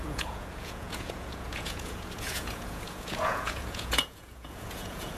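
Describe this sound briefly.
Metal spatulas scraping and clicking against the metal cooking grate of a Weber charcoal kettle grill as two meatloaves are turned, over a steady low hum. The sound is broken by several sudden short drop-outs.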